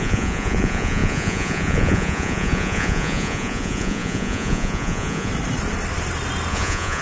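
Wind noise on the microphone over steady road traffic noise, with no single clear event.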